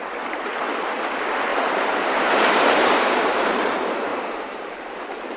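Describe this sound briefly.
Ocean surf: waves washing in and receding.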